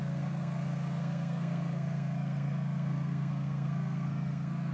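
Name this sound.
mower engine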